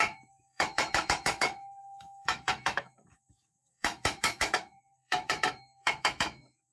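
A hammer lightly tapping the two halves of a Honda SP125 BS6 engine's crankcase together to seat them. The blows come in quick runs of about three to six, about six runs in all, and each run leaves a short metallic ring.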